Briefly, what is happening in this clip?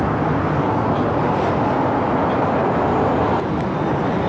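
City street noise.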